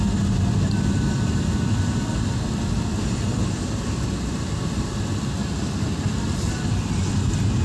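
Steady low rumble of a moving vehicle's engine and road noise heard from on board.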